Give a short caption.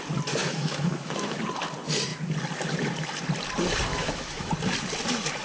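Sea water splashing and trickling around a swimmer stroking up to a catamaran's stern steps.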